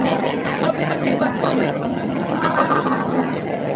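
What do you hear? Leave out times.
Many people talking at once in small groups around tables in a large hall: a steady hubbub of overlapping conversations, no single voice standing out.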